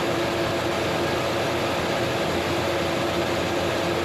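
Steady flight-deck noise of an airliner at cruise: a constant rush of air with a low, even hum running through it.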